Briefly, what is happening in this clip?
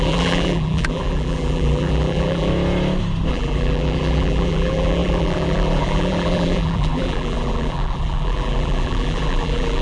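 Chevrolet Chevelle engine and exhaust heard from inside the cabin, pulling through the gears.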